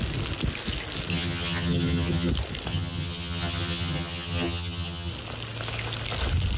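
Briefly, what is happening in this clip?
Chicken drumsticks deep-frying in hot oil in a cast-iron skillet: a steady crackling sizzle.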